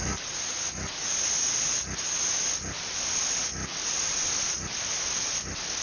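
High-pressure water spray from a pressure washer's turbo nozzle blasting mud off a spreader tyre: a loud, steady hiss that dips briefly about once a second, with a low thump at each dip.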